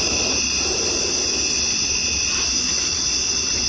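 Steady nighttime chorus of crickets: several continuous high trills at different pitches, with no break or change.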